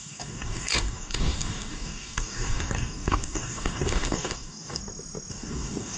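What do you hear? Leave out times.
Insects chirring in a steady high-pitched drone.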